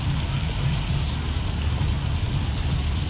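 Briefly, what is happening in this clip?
Steady low outdoor rumble, like distant traffic or wind on the microphone.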